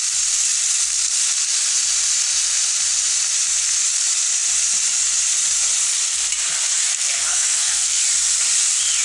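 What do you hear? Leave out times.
Chicken and banana flower sizzling in an oiled kadai while a metal spatula stirs and scrapes through them, with scattered clicks of the spatula against the pan over a steady frying hiss.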